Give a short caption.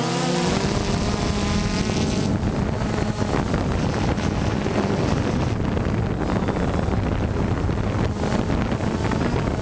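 Multirotor drone's electric motors and propellers heard through its own onboard camera: a steady buzzing whine mixed with wind on the microphone.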